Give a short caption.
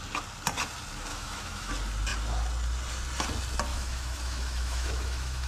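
Chopped onion and tomato sauce sizzling in a frying pan over a gas flame.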